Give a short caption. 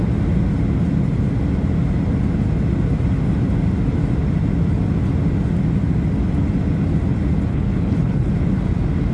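Steady airliner cabin rumble heard from a window seat over the wing during descent.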